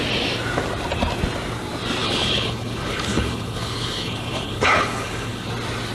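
A man's heavy breathing under effort during banded lying leg curls: breathy exhales, then one short, sharp exhale about four and a half seconds in, over a steady low hum.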